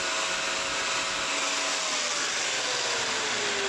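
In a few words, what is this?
angle grinder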